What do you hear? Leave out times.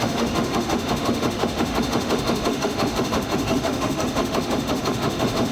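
Small steam launch's engine running steadily under way, with a rapid, even beat.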